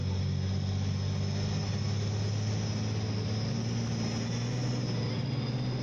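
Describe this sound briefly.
Hino Ranger SG260Ti truck's turbodiesel engine running under load in the cab, its pitch drifting gently as the road changes.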